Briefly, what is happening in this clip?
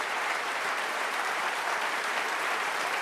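Large audience applauding steadily for a long stretch.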